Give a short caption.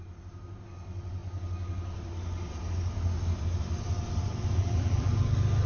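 A train rolling past close by.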